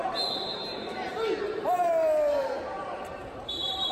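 Wrestling shoes squeaking on the vinyl mat as the wrestlers scramble. There is a high squeak near the start, a longer squeak that falls in pitch about two seconds in, and another high squeak near the end.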